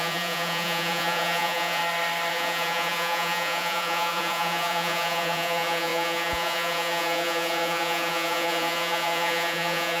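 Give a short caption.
Electric random orbital sander running steadily as it sands the old finish off a wooden tabletop.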